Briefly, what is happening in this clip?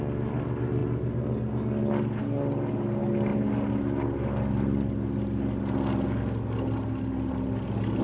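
Formation of piston-engined vintage warbirds, a Hawker Hurricane with its Rolls-Royce Merlin V12, a North American T-6 and a twin-radial Beech AT-11 Kansan, droning past overhead.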